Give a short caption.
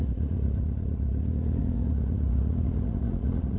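Sport motorcycle engine running at low revs.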